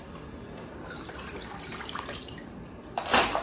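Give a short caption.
Water sloshing and dripping in a plastic tub as hands rinse live blue crabs and lift them out, with four short splashes.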